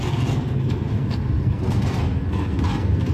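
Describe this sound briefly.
Steel front-load dumpster rattling on its casters as it is rolled across asphalt, over the steady running of an idling natural-gas Autocar Xpeditor garbage truck.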